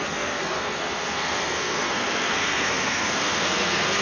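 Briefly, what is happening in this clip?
Level-crossing warning bell ringing steadily.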